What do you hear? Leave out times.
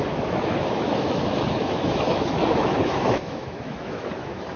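Sea surf breaking and washing in strong wind, with wind buffeting the microphone.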